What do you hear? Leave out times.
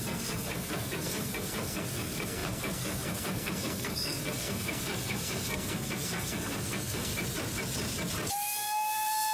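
Steam locomotive 6990 running, heard on the footplate: a loud steady rumble and hiss.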